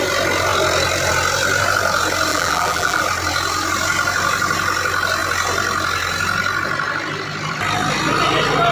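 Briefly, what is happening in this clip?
Mahindra 575 DI tractor's four-cylinder diesel engine running steadily, the tractor stuck under a heavy sugarcane trailer load.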